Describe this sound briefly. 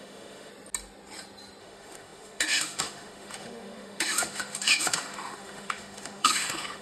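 Metal utensil clinking and scraping against a steel bowl in several short bursts while raw fish pieces are mixed with turmeric and chili powder.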